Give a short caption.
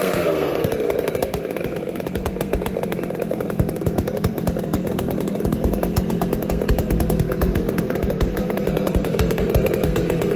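Power Bee 820 single-cylinder two-stroke engine, big-bore kitted to 140cc, running steadily.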